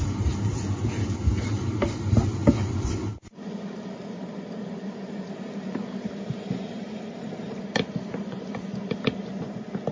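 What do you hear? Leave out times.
Wooden spoon stirring flour into sizzling sliced mushrooms in a hot non-stick frying pan, with frequent irregular light knocks and scrapes of the spoon on the pan. After an abrupt cut, quieter stirring of the creamy mushroom sauce in the same pan.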